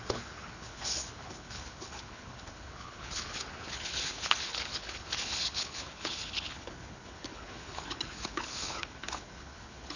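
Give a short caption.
Unbleached paper V60 coffee filters being folded along their seams and fitted into the drippers: faint paper rustling and creasing, with a few light taps.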